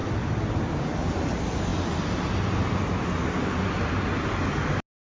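Steady rush of city street traffic passing a crossing, with wind buffeting the microphone. It cuts off suddenly about five seconds in.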